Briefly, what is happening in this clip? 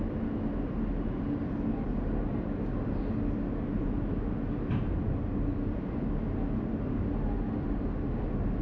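Steady interior noise of an R160A New York City subway car.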